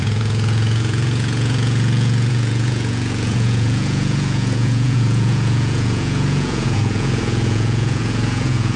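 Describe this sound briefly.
Honda TRX300 FourTrax ATV's single-cylinder four-stroke engine running as the quad is ridden around, its note rising and falling a little with the throttle.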